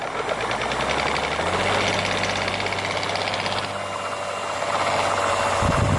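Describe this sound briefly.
Drill spinning a rebuilt Eaton M45 Roots-type supercharger in reverse, the rotors running steadily and smoothly with no abnormal noise.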